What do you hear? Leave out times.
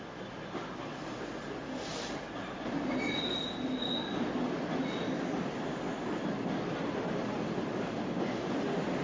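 Freight train hauled by a Class 66 diesel locomotive passing through.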